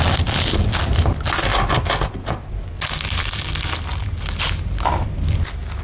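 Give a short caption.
Knife cutting through a baked puff pastry ring.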